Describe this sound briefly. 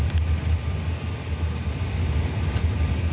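Steady low rumble inside the cabin of a Bombardier CRJ900 rolling along the runway and taxiway just after landing: its wheels run on the pavement and its rear-mounted CF34 turbofans run.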